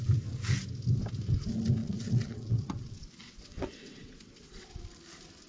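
Chicken and bananas sizzling on a charcoal jerk pan grill. A few sharp clicks come through, and a low rumble runs through the first half before fading.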